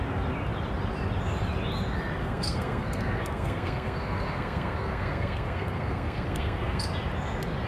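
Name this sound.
nature ambience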